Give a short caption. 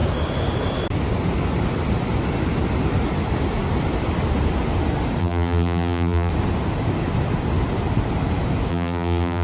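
Floodwater rushing out through the open spillway gates of Pandoh Dam: a loud, steady wash of water noise.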